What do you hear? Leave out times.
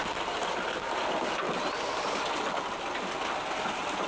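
Small four-wheel-drive vehicle running over a rough, eroded dirt track.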